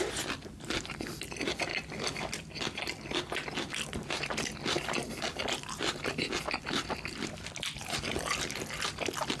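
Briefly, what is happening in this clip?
Close-miked chewing of a double-patty bacon cheeseburger: irregular crunching bites and wet mouth sounds.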